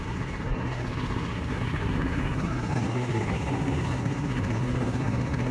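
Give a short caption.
Frontier OS23 portable bandsaw mill's small gasoline engine idling.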